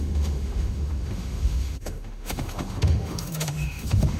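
Low in-cab rumble of a pickup truck on the move, which falls away about two seconds in and is followed by a scatter of short clicks and knocks.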